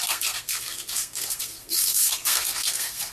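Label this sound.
card pack wrapper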